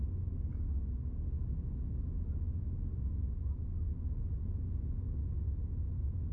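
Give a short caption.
Steady low rumble of a Bombardier CRJ-700 regional jet in flight, heard inside the cabin: airflow over the fuselage and the drone of its rear-mounted turbofans, unchanging throughout.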